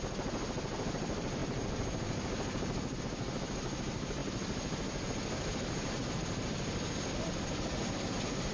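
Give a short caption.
Single-engine turbine helicopter running on the ground with its rotor turning: a steady high turbine whine over dense, even rotor and engine noise.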